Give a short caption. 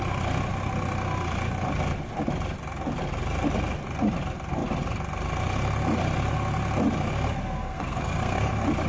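Heavy diesel engine running steadily, with a few short knocks scattered through.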